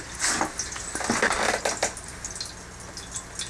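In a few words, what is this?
pet water fountain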